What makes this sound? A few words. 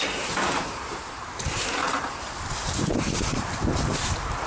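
footsteps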